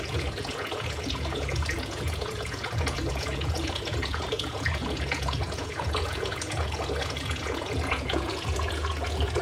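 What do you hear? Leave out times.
Water from a fountain spout and a filter outlet pouring and splashing steadily into a small garden fish pond, over a steady low hum.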